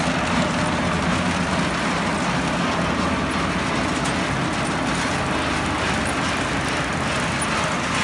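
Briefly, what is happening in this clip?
Sawdust-pellet production machinery running: electric motors and belt conveyors give a loud, steady mechanical din with a low hum and a constant rattle of small clicks.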